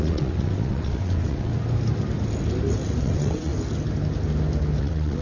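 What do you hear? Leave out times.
Steady outdoor background noise: a low rumble under a hiss.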